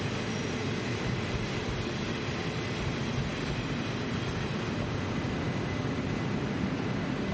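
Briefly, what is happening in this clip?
Chu-Kuang Express passenger train, led by an E200-class electric locomotive, running into the station along the platform to stop: a loud, steady noise of the wheels and coaches going past close by.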